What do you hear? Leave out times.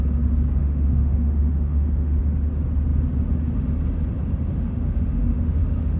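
Car driving, heard from inside the cabin.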